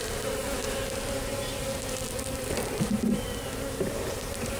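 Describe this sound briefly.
Honey bees buzzing in a steady hum over an opened wooden hive.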